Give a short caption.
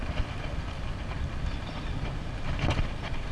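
Wind on the microphone and tyre rumble from a bicycle rolling along an asphalt street.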